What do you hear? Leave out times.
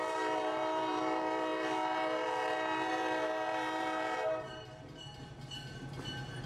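Diesel locomotive air horn sounding a chord of several notes in the grade-crossing pattern.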